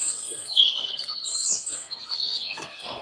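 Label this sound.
songbird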